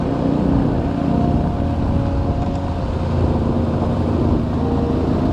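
Motorcycle engine running steadily while riding, a dense low rumble.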